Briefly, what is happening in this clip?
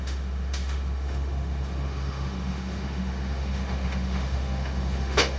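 Kobelco SK50 excavator's diesel engine running steadily.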